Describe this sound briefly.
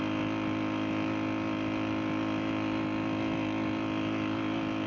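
Small 35 cc four-stroke engine of a lightweight motorcycle running steadily.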